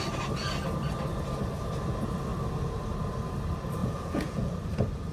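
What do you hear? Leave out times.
Steady low rumble of a moving passenger vehicle heard from inside its cabin, with a faint steady hum and scattered short clicks and rattles.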